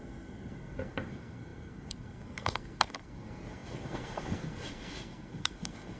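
Scattered light clicks and taps, a quick cluster of them about a third of the way in, then a stretch of scratchy rustling: kittens pawing and scrabbling with their claws on a plush-covered cat tree.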